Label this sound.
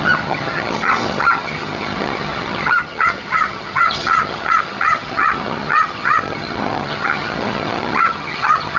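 animal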